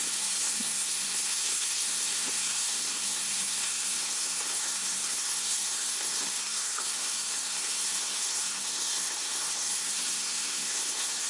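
Breaded chicken thighs shallow-frying in a skillet of hot oil: a steady sizzle with a few faint pops.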